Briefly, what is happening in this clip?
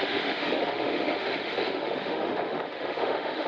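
Engines of a procession of vintage tractors running steadily as the tractors drive slowly past one after another.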